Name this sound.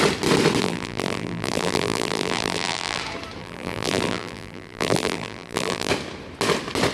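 fireworks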